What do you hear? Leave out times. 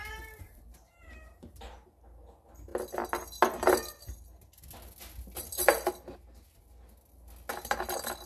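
A kitten meowing over and over in short, high calls that come in several bouts, mixed with sharp clicks and scratchy clattering as a plastic toy ball and litter pellets are pawed around.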